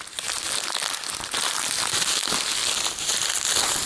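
A small white packaging bag being torn open and crinkled by hand: irregular rustling and crackling, with sharper rips about a second in and about two and a half seconds in.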